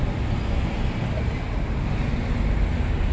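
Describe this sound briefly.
Steady street background noise: a continuous low rumble of traffic, mixed with wind on the microphone.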